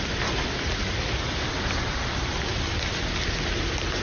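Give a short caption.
Steady rain falling.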